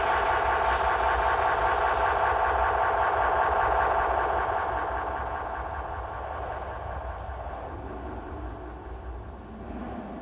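A steady mechanical hum that slowly fades away over the seconds.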